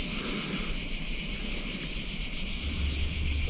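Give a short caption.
Cicadas buzzing in a steady, continuous high-pitched drone.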